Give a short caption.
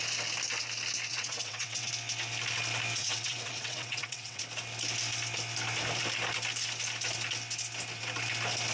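Ice cubes dropping from a Hoshizaki ice maker's chute and clattering onto the pile of ice in its storage bin, many small clinks in a row. A steady low hum from the running machine lies underneath.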